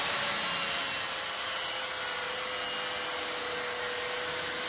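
Power tool running steadily, cutting through a door lock, with a held motor whine and a hiss over it.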